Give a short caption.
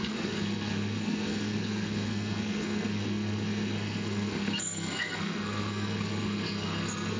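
Diesel engine of a demolition excavator running steadily under load.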